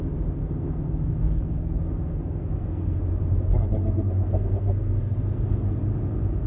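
Steady low rumble and droning 'wubbern' of a 2006 Kia Picanto 1.1 on the move, heard from inside the cabin; the mechanics take the drone for a sticking, dragging front-right brake.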